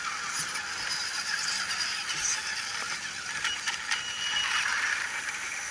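Scale RC crawler trucks driving over dry leaf litter: electric drivetrains running with mechanical rattling and clatter, and a few sharp clicks about three and a half seconds in.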